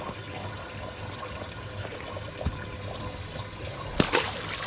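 Lake water lapping steadily against a pontoon boat's hull. About four seconds in, a short burst of splashing as a hooked white bass is pulled up out of the water.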